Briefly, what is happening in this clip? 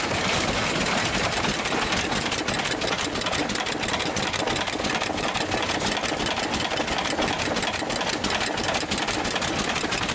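Vintage stationary flywheel engines running steadily, with a quick, even beat of firing strokes.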